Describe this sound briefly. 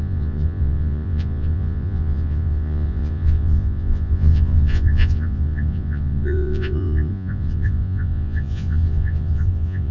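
Car cabin noise while driving in city traffic: a steady low rumble of engine and tyres.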